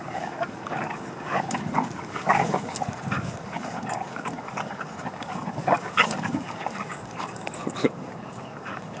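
Dalmatian and German shorthaired pointer play-fighting: a run of short, irregular dog sounds with a few sharp knocks, loudest about the middle and again near the end.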